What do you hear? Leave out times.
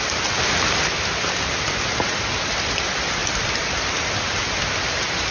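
Light rain falling: a faint, steady hiss with scattered single drops ticking at irregular intervals.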